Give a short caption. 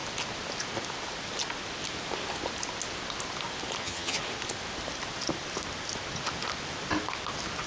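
A Shetland sheepdog gnawing on a chew bone.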